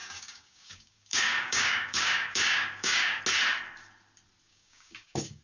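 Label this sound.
caster wheel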